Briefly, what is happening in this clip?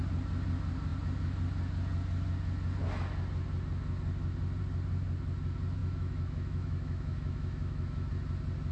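Lifted Chevrolet truck's engine running with a steady low rumble as it is driven out of the shop.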